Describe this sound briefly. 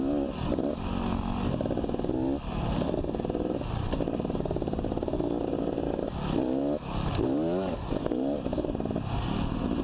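Dirt bike engine running while it is ridden, its pitch rising and falling as the throttle opens and closes.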